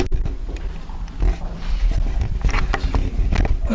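Handling noise on a handheld Tascam digital recorder as it is picked up from a tiled floor and gripped: a sudden loud rub at the start, then a low rumble with scattered scrapes and small clicks.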